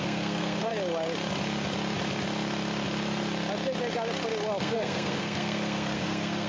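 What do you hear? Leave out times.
A large engine running steadily at a water main repair site, with brief voices over it now and then.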